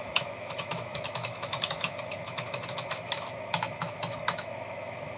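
Typing on a computer keyboard: a quick, irregular run of key clicks that starts about half a second in and stops near the end.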